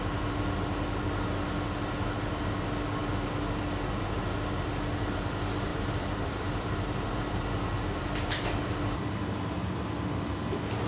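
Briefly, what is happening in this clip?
Steady whir and hum of a commercial convection oven's fans and kitchen ventilation.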